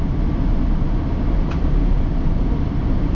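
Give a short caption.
Steady rumble of a truck driving on a dirt farm road, heard from inside the cab: engine and tyre noise with rattles.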